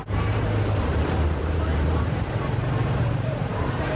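Busy street traffic with a steady low engine hum and people talking. The sound drops out briefly about a quarter second in.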